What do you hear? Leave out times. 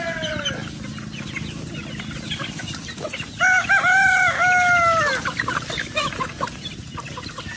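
A flock of chickens clucking around feed while roosters crow several times.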